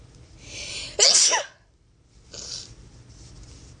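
A girl sneezes once: a hissing in-breath, then a loud sneeze just over a second in, followed by a short breath about a second later.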